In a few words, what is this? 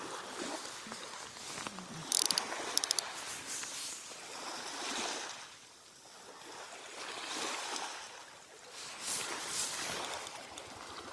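waves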